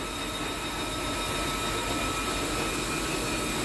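Commercial tumble dryer running: a steady, even mechanical rumble of the turning drum and blower.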